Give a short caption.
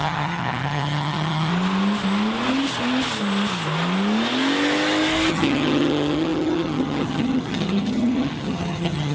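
Drift car engine revving hard.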